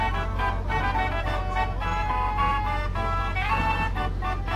A chance encounter with an old fashioned fair on Palmer Park. Art Deco arcade machines, a creaky old Waltzer, and an old fairground organ belting out tunes on the carousel. Stood and listened in the sunshine until Mark got bored of waiting! I love the sound, it reminds me of being very young and going to the Beamish steam fair with my parents and grandparents.
19 April 2014, 16:26